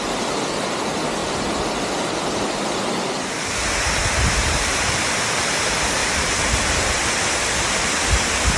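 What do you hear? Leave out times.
Steady rush of water from a cascading mountain stream.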